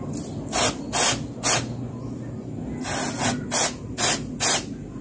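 Aerosol carburettor cleaner sprayed in about eight short bursts onto a motorcycle starter motor's end cap, in two groups with a pause about two seconds in, to wash crusted dirt out of it.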